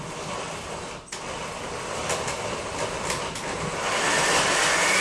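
Countertop blender motor running, grinding roasted dried chiles with pork broth into an adobo sauce. It dips for an instant about a second in, then runs on and gets louder near the end.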